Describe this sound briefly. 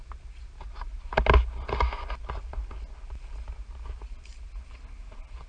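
Footsteps and rustling through dry dead stalks and cut vegetation.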